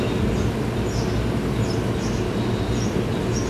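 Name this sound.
bird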